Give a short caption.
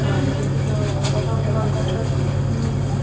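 Steady low hum with faint voices of people talking in the background and a few light clicks.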